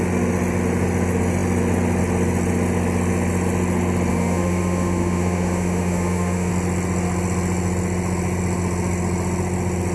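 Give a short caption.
Rába articulated tractor's John Deere PowerTech diesel engine running steadily while pulling an implement.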